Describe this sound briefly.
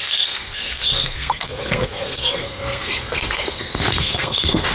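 Rural outdoor ambience.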